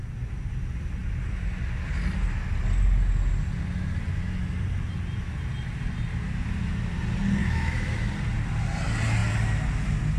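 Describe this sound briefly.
Toyota Camry ACV40's inline-four engine idling steadily.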